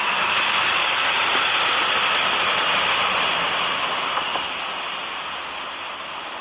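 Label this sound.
diesel locomotive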